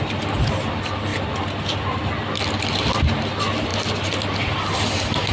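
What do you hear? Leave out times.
Shiny gift ribbon crinkling and rustling faintly as it is folded, creased and pulled through by hand, with scattered small crackles and a few sharper taps.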